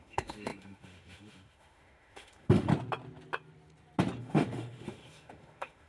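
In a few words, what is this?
bricks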